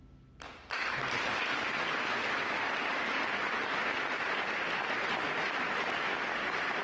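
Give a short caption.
The last of the wind band's final chord dies away into a short hush.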